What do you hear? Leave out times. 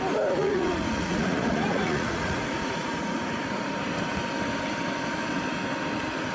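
Electric blower of an inflatable bounce house running with a steady whir and a thin, even whine.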